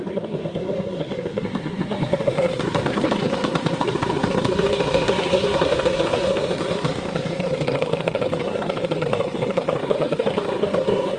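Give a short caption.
Mini bike engine running.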